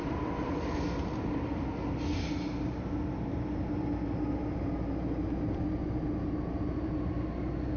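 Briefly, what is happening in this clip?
Interior running noise of an MTR Island Line M-Train under way: a steady rumble of wheels on track.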